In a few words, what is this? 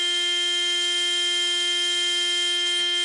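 electric motor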